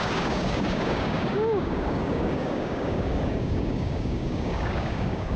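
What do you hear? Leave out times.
Ocean surf washing around a camera held just above the water in the shallows.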